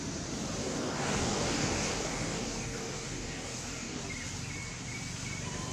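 Outdoor ambient noise: a steady low rumble and a hiss that swells about a second in and fades again, with faint short chirps repeating throughout.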